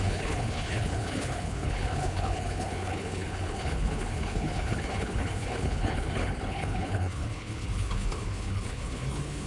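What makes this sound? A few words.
bulldozer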